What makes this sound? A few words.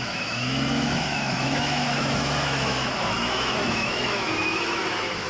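truck engine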